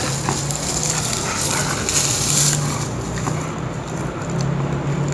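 Dry palm frond rustling and scraping as it is dragged across grass, the rustle dying down about two and a half seconds in. A faint low hum comes and goes underneath.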